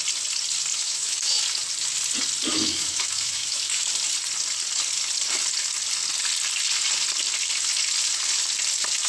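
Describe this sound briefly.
Shrimp sizzling in hot oil in a frying pan as they are stirred and turned with chopsticks, with a few sharp clicks.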